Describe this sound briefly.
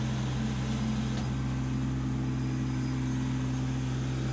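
Kubota LX2610 compact tractor's three-cylinder diesel engine running steadily close by, a low even hum.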